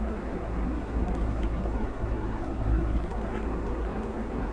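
A few light clicks of a computer mouse and keyboard, in small scattered clusters, over a steady background hum and hiss.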